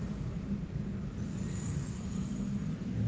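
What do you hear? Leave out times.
Street traffic on a wet city road: a steady low rumble of vehicle engines.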